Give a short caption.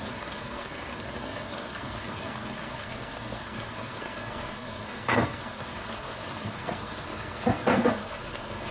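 Steady low hiss of mutton pieces cooking in an open aluminium pot on a gas burner.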